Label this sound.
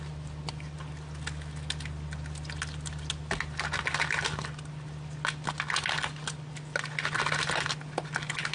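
slime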